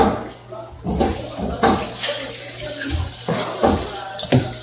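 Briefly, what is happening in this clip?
Tap water running and splashing over a striped beakfish (rock bream) on a plastic cutting board, with irregular sharp scraping and knocking strokes as the fish is scaled and worked with a hand scaler and knife. A steady low hum runs underneath.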